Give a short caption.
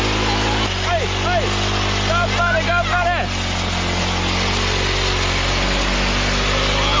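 Off-road vehicle engine sounds mixed with voices.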